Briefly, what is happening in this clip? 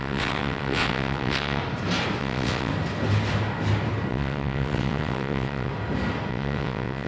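Double-stack container train rolling past: a steady rumble of steel wheels on rail.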